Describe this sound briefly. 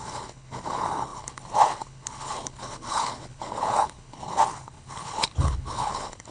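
Long acrylic fingernails tapping and scratching on a small black hard object.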